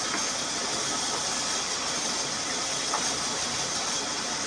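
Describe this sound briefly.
Large band saw driven off a Massey Ferguson 240 tractor's PTO, running steadily as wooden blocks are fed through the blade, with a constant high hiss over the steady run of the tractor's diesel engine.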